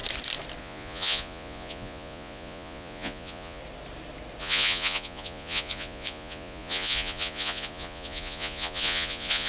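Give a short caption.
Thin plastic bread wrapper crinkling and rustling in the hands in irregular bursts.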